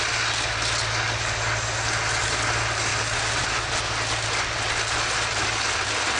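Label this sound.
firework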